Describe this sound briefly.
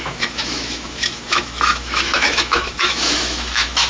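Handling noise as the cover is fitted back onto a small rotisserie motor housing: irregular clicks, scrapes and light knocks.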